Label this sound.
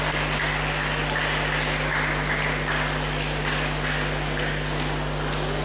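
applause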